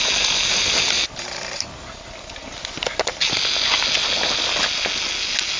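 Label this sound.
zoom motor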